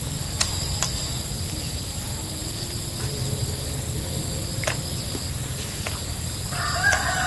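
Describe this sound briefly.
Steady chirring of crickets.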